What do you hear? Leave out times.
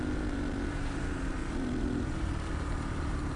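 Small single-cylinder four-stroke engine of a CT70-clone mini bike, heard from on board while riding: steady cruising.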